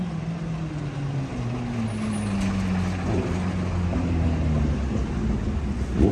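A bus engine passing close by, its note falling as it goes past, followed by a car driving past.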